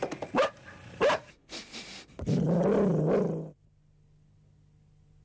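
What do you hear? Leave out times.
Dog barking loudly in a rapid, irregular string of barks.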